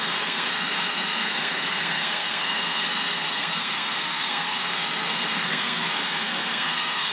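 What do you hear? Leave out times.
Electric air pump running steadily, blowing air into an inflatable swim ring.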